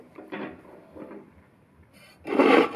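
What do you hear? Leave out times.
A hand rubbing and sliding over a cast aluminium motorcycle primary chain cover lying on a steel bench, with soft scrapes and a small click.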